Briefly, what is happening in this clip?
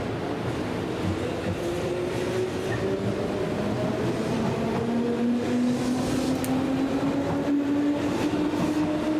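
Electric train accelerating away from the station platform: its motor whine rises slowly in pitch as it gathers speed, and the wheels click over the rail joints. It grows loud.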